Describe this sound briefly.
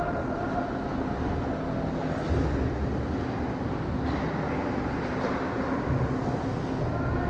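Ice hockey game sound in an indoor rink: a steady rumble of skates on ice and arena noise.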